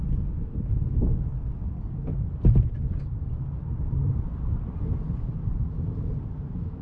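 Riding noise picked up by a bicycle-mounted GoPro: a steady low rumble of wind and road noise, with a few knocks and rattles. The loudest knock comes a little under two and a half seconds in.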